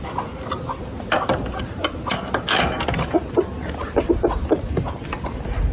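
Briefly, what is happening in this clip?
Backyard hens clucking in short, scattered calls.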